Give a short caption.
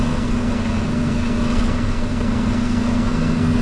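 Peterbilt truck's diesel engine pulling steadily, heard inside the cab while driving a dirt road, a steady drone with road noise.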